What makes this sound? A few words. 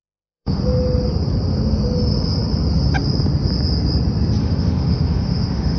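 insects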